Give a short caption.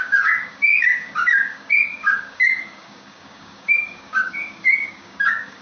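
A caged yellow-vented bulbul (trucukan) singing in long runs of quick, rising and falling whistled notes.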